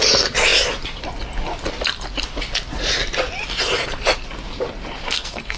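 Close-miked biting and chewing of a piece of braised meat, a run of short clicks and noisy mouth sounds.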